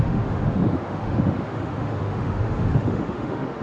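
Gusty wind rumbling on the microphone over the steady noise of a taxiing Boeing 737-300 freighter's CFM56 jet engines. About halfway through, a thin high whine is heard for about a second.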